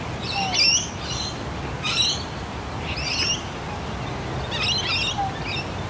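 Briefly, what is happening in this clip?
Birds chirping: a few single calls.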